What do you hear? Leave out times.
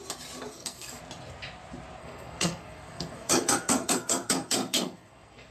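Spatula stirring sardines in sauce in a steel wok, scraping and clinking against the pan. There are a few separate knocks early.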